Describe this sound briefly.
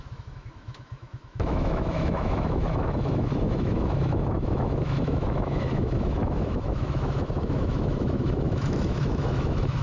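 Motorcycle taxi engine running as the bike is ridden along the road, a steady low hum under dense road noise.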